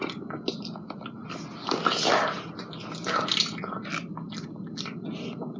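A person chewing and biting banana close to the microphone, with wet mouth clicks and two louder bursts of noise about two and three and a half seconds in.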